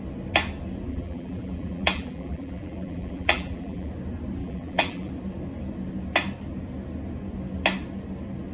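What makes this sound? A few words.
metronome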